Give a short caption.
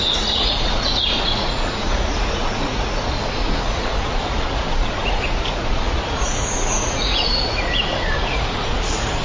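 A rocky forest stream running over stones in a steady rush.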